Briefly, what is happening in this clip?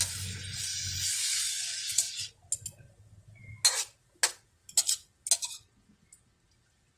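Chicken pieces sautéing with onion, ginger and tomato in a metal wok, sizzling as a metal spatula stirs them.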